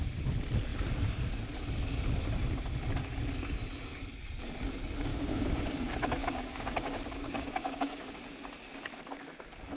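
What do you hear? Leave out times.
Wind buffeting an action-camera microphone on a mountain bike, with tyres rumbling over a dirt trail.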